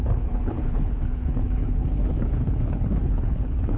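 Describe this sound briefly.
Bass boat outboard motor at wide-open throttle.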